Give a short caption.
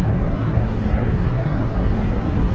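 Steady wind rush and road noise on a motorcycle-mounted camera while riding at speed, a low even rumble that holds level throughout with no distinct engine note standing out.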